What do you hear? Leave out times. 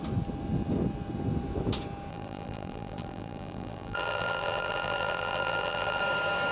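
Aircraft electrical and avionics power coming on.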